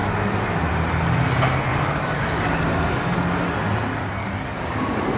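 An engine running steadily with a low hum that wavers slightly in pitch.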